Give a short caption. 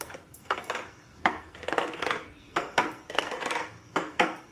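Steel spoon stirring thick semolina batter in a stainless-steel bowl, clinking and scraping against the bowl's sides in quick, irregular strokes.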